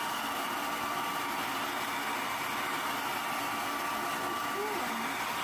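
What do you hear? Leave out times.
Handheld hair dryer running steadily, blowing hot air onto wax crayons to melt them.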